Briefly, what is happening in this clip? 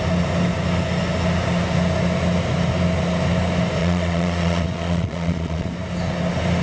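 New Holland combine harvester running steadily at work in wheat, a loud continuous engine and machinery hum.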